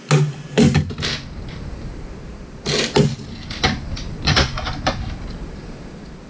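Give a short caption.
Small metal parts being handled and fitted by hand onto an aluminium bracket: irregular clicks, taps and clatter of screws, nuts and solid state relays against the metal.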